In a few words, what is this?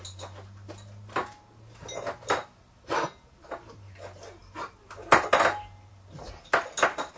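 dog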